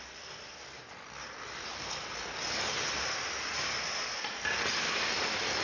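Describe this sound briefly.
Plastic dominoes toppling in a long chain reaction: a dense, continuous clatter of thousands of small pieces with a few brief dips.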